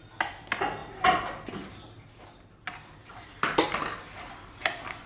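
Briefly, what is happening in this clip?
Irregular clinks, knocks and scrapes of a steel spoon against a plastic mixing bowl as grated potato is stirred together with flour.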